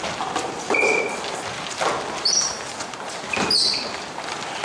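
Basketball shoes squeaking on an indoor court floor: several short, high chirps, some rising in pitch. Between them come dull thuds on the floor.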